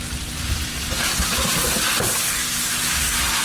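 Checkered puffer fillets sizzling in garlic-infused olive oil and butter in a stainless frying pan. The sizzle swells about a second in, with a short knock of the pan near the middle, then settles to a steady sizzle.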